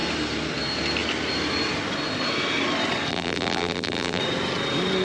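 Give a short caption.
Street traffic heard from a moving rickshaw.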